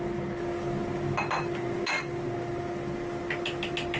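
Wooden spatula knocking against a wok, three sharp knocks about one and a half seconds in, then a quick run of light taps near the end as the sauce in the wok is stirred. A steady hum from the kitchen fan runs underneath.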